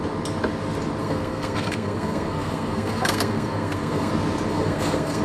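Steady low background hum with a few faint, scattered clicks and taps.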